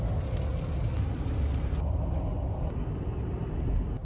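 Steady road and engine rumble inside a car cruising at highway speed, with a hiss of tyre and wind noise that drops away about halfway.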